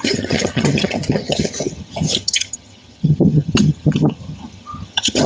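Irregular crunching and rustling in clusters, with a short pause about halfway: footsteps on grass and gravel, mixed with handling noise from the phone and rod.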